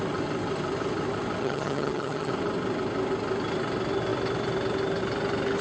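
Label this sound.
vehicle engine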